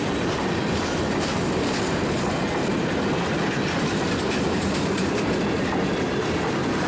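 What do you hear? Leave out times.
Freight train rolling past close by: a steady rumble and clickety-clack of wheels on the rails.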